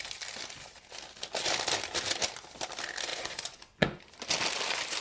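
Brown paper packaging crinkling and rustling as it is handled, with one sharp tap about four seconds in.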